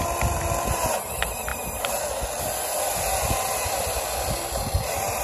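Huina RC model excavator's small electric motors whining faintly as its boom moves, with a few light clicks about a second in. Wind buffets the microphone throughout with a steady hiss and low rumbles.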